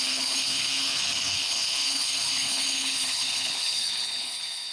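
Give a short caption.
Wire cup brush spinning on a power tool, scrubbing rust off a blowtorch's steel burner tube.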